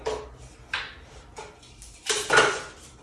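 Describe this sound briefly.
Wooden boards rubbing and scraping against each other as a shelf divider is pushed and shifted into place.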